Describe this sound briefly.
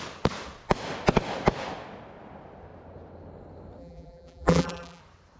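16-shot 200-gram consumer firework cake (McFireworks 'Off the Hook') firing its shots.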